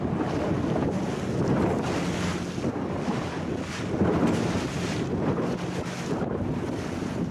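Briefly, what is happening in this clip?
Wind buffeting the microphone in gusts over water splashing and rushing past a boat under way, with a low steady hum underneath.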